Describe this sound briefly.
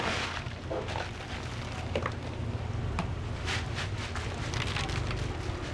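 Hard crab shells clicking and clattering against one another as blue crabs are handled and sorted, with bursts of rustling hiss, over a steady low machine hum.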